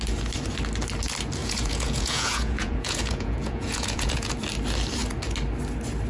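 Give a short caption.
Clear plastic packaging sleeve being pulled and torn open by hand, crinkling, with many short sharp crackles.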